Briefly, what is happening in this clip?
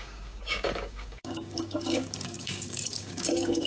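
A cat pawing a stainless steel bowl, which scrapes on a wooden floor in several short bursts.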